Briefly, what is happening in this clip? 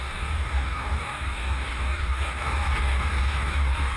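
Steady wind rush and low buffeting rumble on a helmet-mounted camera's microphone while riding a bicycle fast down a paved mountain road.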